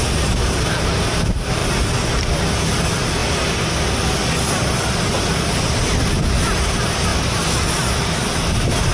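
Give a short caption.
Steady airport apron noise beside a parked airliner: a continuous low rumble and hiss, with wind buffeting the microphone.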